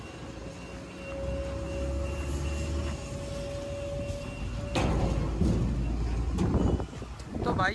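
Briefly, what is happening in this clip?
Hydraulic pump of a car carrier trailer whining steadily as it lifts the big rear ramp door shut, its pitch creeping up before it cuts off.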